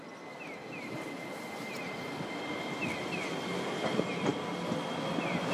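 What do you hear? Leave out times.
Iyotetsu 5000-series tram running past on street track. Its electric drive gives a steady whine that rises in pitch at times, over the rumble of wheels on rail.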